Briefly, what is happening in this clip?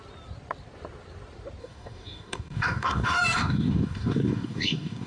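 Rooster calling.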